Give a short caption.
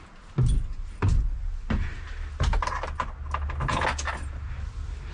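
Irregular sharp knocks and clicks.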